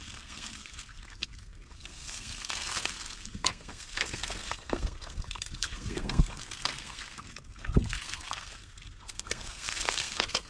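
Hands groping through shallow muddy water, splashing and sloshing, with a few louder splashes about halfway through and again near two-thirds of the way.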